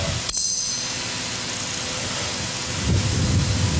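Steady hiss with no speech. There is a short click about half a second in and a low rumble about three seconds in.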